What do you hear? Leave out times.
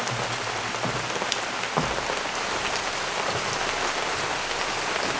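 Heavy monsoon rain pouring steadily, a dense even hiss, with a few soft low knocks showing through it.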